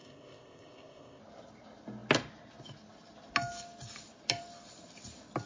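A wooden spatula stirs dry-roasting seeds and desiccated coconut in a pan. A single sharp knock comes about halfway through, then the spatula knocks against the pan several times, and the pan rings briefly after each knock.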